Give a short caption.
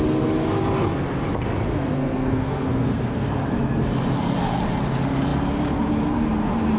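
GT race cars' engines at racing speed, several cars one after another: the pitch climbs in steps through the gear changes and falls away again as each car goes by.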